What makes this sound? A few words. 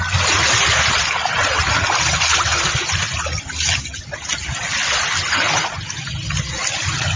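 water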